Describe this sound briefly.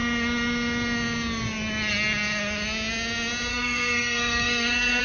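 Radio-controlled model racing boat's small nitro engine running flat out, a steady high-pitched drone.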